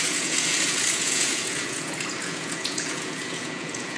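Water poured from a bottle in a steady stream onto the waterproof paper liner in an Incinolet incinerating toilet's stainless steel bowl, standing in for urine.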